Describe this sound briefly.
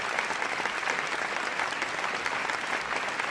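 A large audience applauding: dense, steady clapping that swells up just before and holds at an even level throughout.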